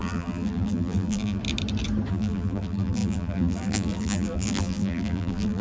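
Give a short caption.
Boat engine idling with a steady low hum, with scattered sharp clicks and knocks from handling on deck.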